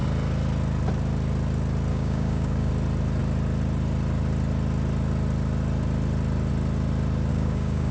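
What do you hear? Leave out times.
John Deere L130 Automatic lawn tractor's Kohler V-twin engine running steadily and evenly at a constant speed, in good running order.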